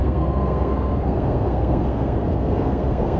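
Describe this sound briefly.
Car driving briskly along a twisting road, heard from a bonnet-mounted camera.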